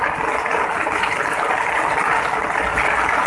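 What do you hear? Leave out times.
Steady rush of water falling and splashing onto a helmet and car hood in a rain test.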